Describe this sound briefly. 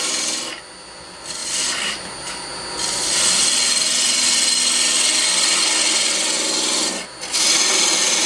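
A turning tool cutting a spalted maple spindle on a running wood lathe, a steady rasping scrape of steel on spinning wood.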